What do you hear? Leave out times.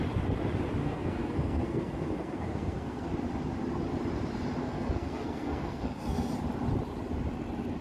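Wind buffeting the microphone over choppy river water, with the steady drone of a passing high-speed passenger catamaran ferry that fades as it moves away.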